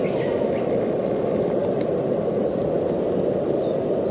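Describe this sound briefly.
Outdoor ambience: a steady rushing noise, with insects calling on one constant high note and a few faint bird chirps scattered through.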